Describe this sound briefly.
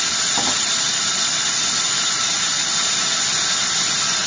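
Large vertical band saw running steadily while its blade rips a long wooden slab lengthwise: a constant high whine over a loud hiss.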